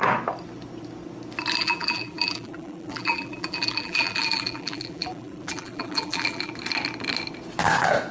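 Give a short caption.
Boiled quail eggs clinking and knocking as they are put into a plastic food container.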